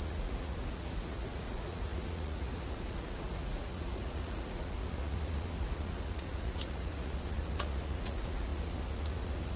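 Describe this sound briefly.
Crickets chirping in a steady, high-pitched chorus with no breaks, faint and even throughout.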